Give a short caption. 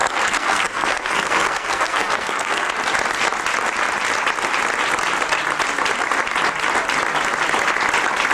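Crowd applauding: many hands clapping steadily.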